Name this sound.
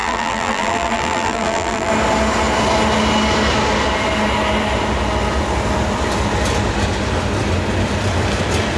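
freight train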